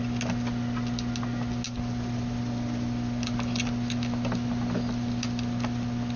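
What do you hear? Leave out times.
Scattered small clicks and taps of a jeweler's screwdriver and tiny screws against a laptop's plastic bottom cover as the screws are worked out, over a steady low electrical hum.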